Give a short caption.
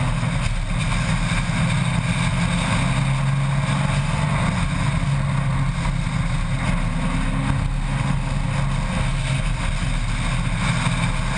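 Honda Gold Wing motorcycle engine running steadily at road speed, its note shifting slightly in pitch now and then, with wind rush over the bike-mounted camera.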